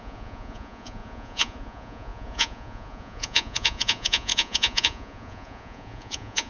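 Sharp, light clicks: two single clicks, then a quick run of about a dozen in under two seconds, then a few more near the end.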